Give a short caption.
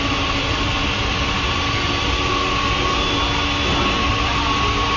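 Steady background noise of a large warehouse store.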